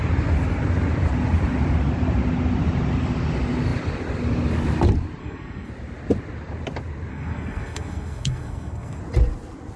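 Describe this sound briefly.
Clunks and clicks of a Fiat Punto's doors and interior being handled.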